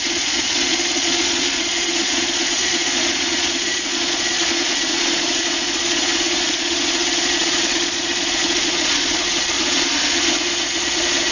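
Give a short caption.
Homemade bandsaw sawmill cutting through a log: a steady, unbroken run of motor and blade noise.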